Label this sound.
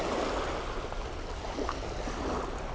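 waves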